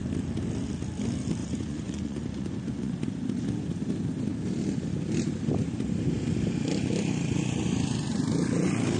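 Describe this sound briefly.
Several trials motorcycle engines running at idle, with revs rising and falling as a rider blips the throttle.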